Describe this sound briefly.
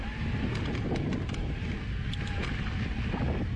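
Wind rushing over a handlebar-mounted action camera's microphone while an electric mountain bike rides a dirt trail, with a steady low rumble of tyre and trail noise. Scattered sharp clicks and rattles from the bike run through it.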